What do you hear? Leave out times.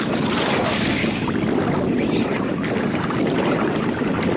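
Steady wind and water noise on a small open boat, with scattered clicks and knocks.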